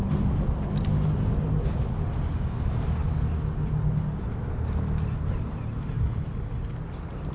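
A boat engine running steadily with a low hum, with wind buffeting the microphone. A few faint short splashes sound as fish break the surface chasing bait.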